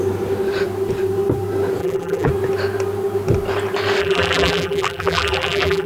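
A steady low hum, with a couple of sharp clicks in the first half and several short bursts of rustling in the second half.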